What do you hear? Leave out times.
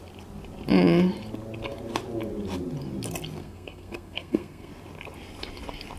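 Close-miked chewing and wet mouth clicks from eating a bite of burger slider.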